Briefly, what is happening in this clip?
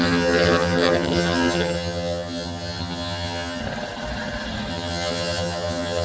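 Hedge trimmer running and cutting.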